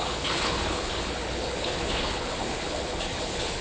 Ln., Aiguo E. Rd., Zhongzheng Dist., Taipei City - Cooking stall
Collection of residential floor plaza, Cooking stall, Sony PCM D50 + Soundman OKM II
中正區 (Zhongzheng), 台北市 (Taipei City), 中華民國, 4 June 2012, ~18:00